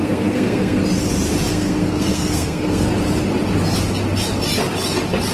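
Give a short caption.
JCB backhoe loader's diesel engine running steadily under load while its steel bucket scrapes, knocks and clanks against broken concrete slabs and rubble.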